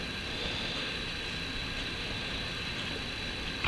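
Steady background hiss with a faint, thin high-pitched whine. Near the end comes a short crackle of paper being handled as the swing tag is opened.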